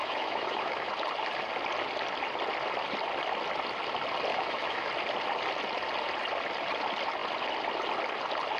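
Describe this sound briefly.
Shallow woodland stream spilling over a submerged branch in a small cascade: a steady rush of running water.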